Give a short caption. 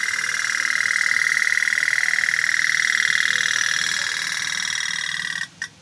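Toy pop-pop steam boat running on water.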